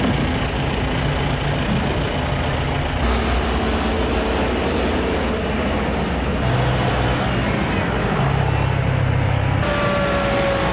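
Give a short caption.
Diesel tractors, Kubota L6060s and John Deeres, running as they drive past one after another.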